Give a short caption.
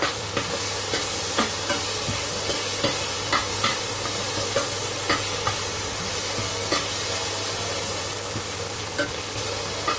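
Onions, tomatoes, green chillies and spices sizzling in a little oil in a non-stick frying pan, stirred with a stainless-steel slotted spoon.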